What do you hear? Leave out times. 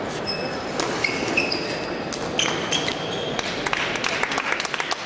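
Table tennis rally: a celluloid ball clicking off paddles and the table, with short squeaks of players' shoes on the court floor and the murmur of a large hall.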